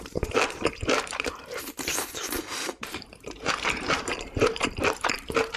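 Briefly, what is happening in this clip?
Close-miked eating sounds: biting and tearing into a seared bone-in tomahawk steak and chewing.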